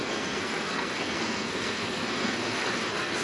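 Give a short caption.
Freight train cars rolling past at speed: a steady rumble and clatter of wheels on rail, with brief high wheel squeals now and then.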